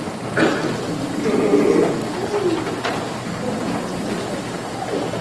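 Soft murmured voices in a quiet hall, with a few light knocks as a metal water pitcher and bowl are handled during ritual handwashing.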